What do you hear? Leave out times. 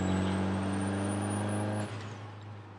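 Built big-turbo Mazdaspeed6's turbocharged 2.3-litre four-cylinder pulling hard through a gear, heard from inside the cabin.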